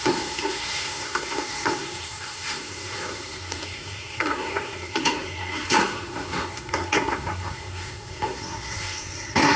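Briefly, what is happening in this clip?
Besan-battered taro (arbi) pakoras deep-frying in hot oil in a kadai: a steady sizzle, with occasional knocks of a wooden spatula against the pan as they are turned.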